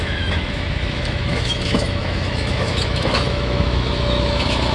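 Passenger train cars rolling past at close range: a steady rumble of steel wheels on the rails, with a steady thin whine and a few sharp clicks about two and three seconds in.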